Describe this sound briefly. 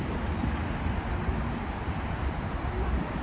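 Outdoor city ambience: a steady low rumble with wind buffeting the microphone.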